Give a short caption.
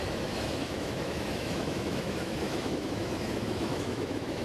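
Double-stack intermodal container train passing close by at speed: a steady, loud rumble of steel wheels on the rail from the passing well cars.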